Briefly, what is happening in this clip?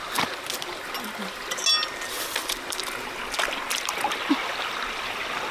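Shallow stream water running over rocks, faint and steady.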